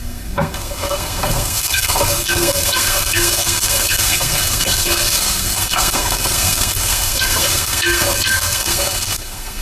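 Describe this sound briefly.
Utensil knocking and scraping against a pan.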